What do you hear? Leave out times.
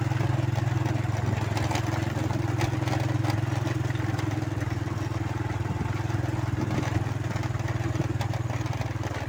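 Motorcycle engine running at an even cruising speed while riding a rough dirt track, a low drone holding one pitch, with road noise over it.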